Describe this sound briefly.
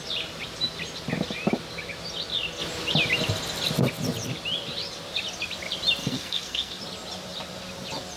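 Small birds chirping busily, with irregular sharp ticks and pops from an embroidery needle piercing hooped fabric as the thread is drawn through. A faint steady hum sits underneath.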